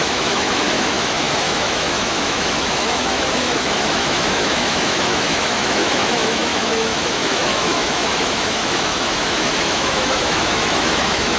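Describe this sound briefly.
Floodwater rushing in a fast torrent along a street, a steady, unbroken sound of churning water.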